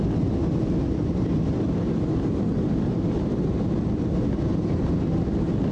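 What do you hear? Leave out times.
Steady cabin noise of a Boeing 767-300ER on approach with its flaps extended, heard from a window seat behind the wing: an even, low rush of engines and airflow.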